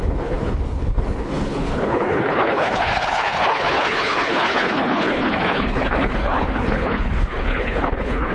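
Dassault Rafale fighter's twin Snecma M88 turbofan engines during a display pass: loud, continuous jet noise with a deep rumble. The noise turns brighter and hissier from about two and a half to five and a half seconds in, then settles back.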